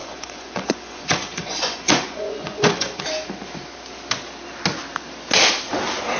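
Doors and parts of a toy kitchen being opened and shut by a child: a run of irregular clicks and knocks, with one loud clack near the end.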